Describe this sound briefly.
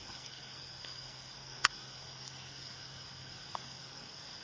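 Steady high-pitched insect chirring.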